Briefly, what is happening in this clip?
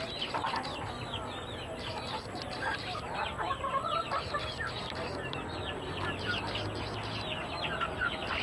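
A flock of chickens calling continuously: many short, high peeps and clucks overlapping.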